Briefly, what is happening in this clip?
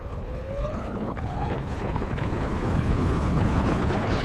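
LiveWire S2 Del Mar electric motorcycle accelerating hard.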